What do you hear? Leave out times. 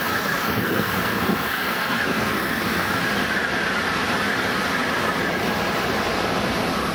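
Tokaido Shinkansen high-speed train passing at speed.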